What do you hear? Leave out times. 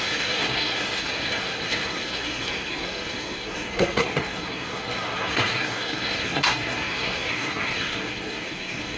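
Egg rolls deep-frying in a pot of hot oil, a steady sizzle.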